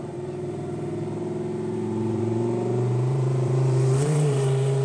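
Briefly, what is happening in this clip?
Twin-turbo Audi R8 V10 running on a chassis dyno. After a few throttle blips it makes a full-throttle pull.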